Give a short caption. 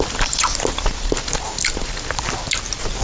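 Close-up eating sounds of people eating soft milk rice pudding.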